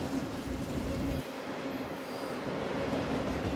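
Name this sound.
train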